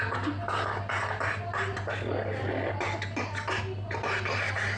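A person beatboxing: a fast, rhythmic run of mouth-made drum sounds, sharp clicks and snare-like hits, with the hands cupped around the mouth.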